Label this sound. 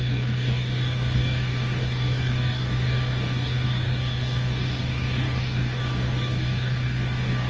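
fire engine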